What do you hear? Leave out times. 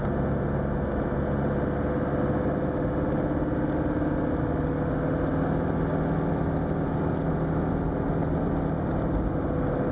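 Land Rover Defender 110's 300Tdi four-cylinder turbodiesel engine running steadily under light load, heard from inside the cab, its note creeping slowly higher.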